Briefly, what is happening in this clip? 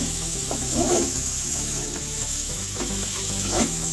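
Spiced masala stuffing sizzling in hot oil in a non-stick kadhai, with the gas already turned off, while a spatula stirs and scrapes it in quick repeated strokes.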